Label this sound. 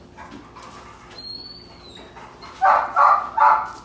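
dog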